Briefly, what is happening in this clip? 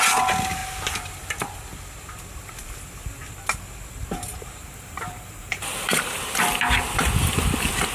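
A metal spatula scraping and clanking around a large metal wok, one clank ringing briefly.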